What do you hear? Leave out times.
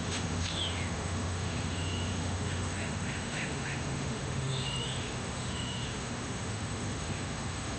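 Outdoor summer ambience: a steady high-pitched insect drone throughout.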